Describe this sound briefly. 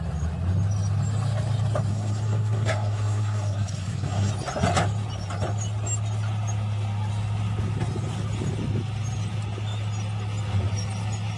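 Diesel dump truck engines running steadily with a low hum while a tipper bed is raised to unload soil.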